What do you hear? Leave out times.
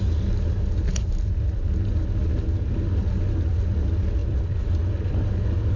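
Steady loud wind rumble and road noise picked up by a camera riding on a bicycle moving along an asphalt road.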